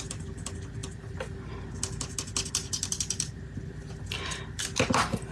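Alcohol marker tip scratching and tapping on cardstock in quick short colouring strokes, then a few louder sharp clicks about four and a half seconds in as marker caps are pulled off and pushed back on while switching pens.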